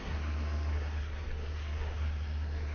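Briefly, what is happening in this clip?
Wind buffeting the microphone over a steady low hum of a backhoe dredger's machinery running across the water.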